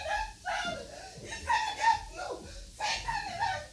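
A high-pitched human voice crying out in several short, wordless exclamations with brief pauses between them.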